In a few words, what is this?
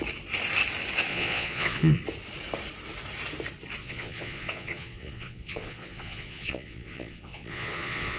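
chewing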